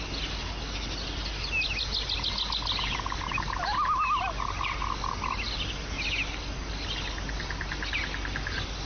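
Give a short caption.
Nature ambience of animal calls.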